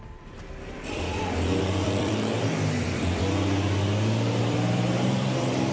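A motor vehicle's engine accelerating: it swells up about a second in and keeps running loud and steady.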